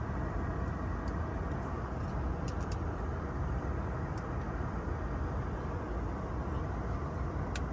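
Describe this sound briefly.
Steady in-flight cabin noise of an Airbus A321 airliner, the low drone of the jet engines and air rushing past the fuselage.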